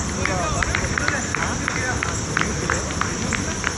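Steady high-pitched drone of an insect chorus, with many short sharp chirps scattered through it and faint distant voices.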